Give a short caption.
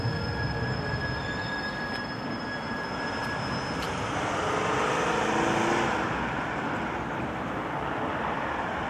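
Railway noise of trains running through a station.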